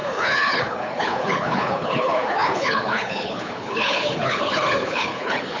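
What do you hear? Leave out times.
Many voices of children and other riders chattering and shrieking over one another on a spinning teacup ride.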